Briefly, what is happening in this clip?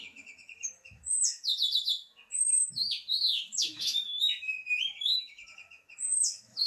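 House finch singing long phrases of rapid warbles and chirps, some ending in buzzy trills, with brief pauses between phrases. The owner takes the singing for a sign that the bird is ready to mate.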